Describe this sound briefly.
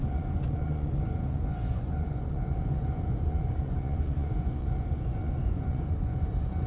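Steady low rumble and a constant hum from a stationary streetcar, heard from inside the car.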